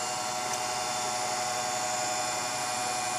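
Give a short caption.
Brown & Sharpe 814U Valumaster universal cylindrical grinder running under power, its electric drives giving a steady whine with one strong pitch over a machine hum.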